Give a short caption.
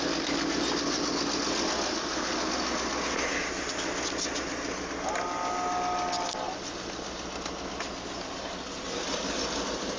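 1990 Cadillac Sedan DeVille's 4.5-litre V8 running steadily at idle.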